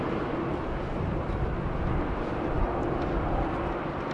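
Jet airliner's engines running at a steady level, with a low hum, as the aircraft moves on the ground. Wind buffets the microphone with an uneven low rumble.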